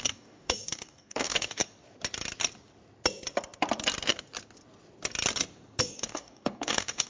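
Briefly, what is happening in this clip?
Torque wrench ratcheting and clicking as the wheel's lug nuts are tightened to 100 foot-pounds.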